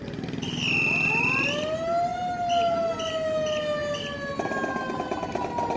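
An emergency vehicle's siren in a parade: a loud steady high blast for about a second, then the siren winds up and slowly winds down, with four short high toots partway through.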